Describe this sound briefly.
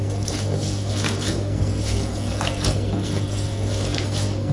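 Hands kneading and squeezing chilled seekh kabab mince in a ceramic bowl: faint, soft squelches and pats, over a steady low hum.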